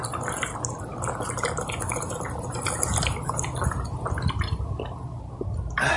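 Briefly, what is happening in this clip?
A person chugging water straight from a plastic water bottle: continuous gulping and swallowing with many small wet clicks.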